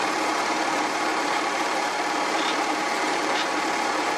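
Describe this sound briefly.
8mm film projector running: a steady mechanical whir with many fixed tones, unchanging throughout.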